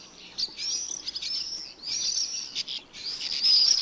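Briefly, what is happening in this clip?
Dense chorus of small birds twittering and chirping.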